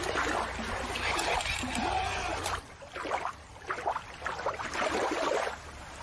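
Shallow water lapping and splashing as a toy is moved through it, with a steady low wind rumble on the microphone. About three seconds in, the rumble stops and a quieter, irregular water sound follows.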